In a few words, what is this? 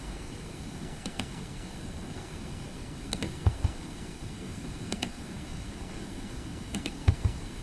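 keyboard and mouse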